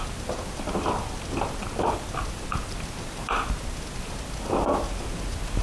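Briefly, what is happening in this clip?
Irregular rustles, clicks and small knocks from tools and parts being handled by hand on a plastic bag, about ten in all.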